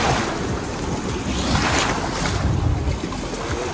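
Shallow surf washing in around the waders' legs, swelling twice (at the start and about two seconds in), with wind buffeting the microphone.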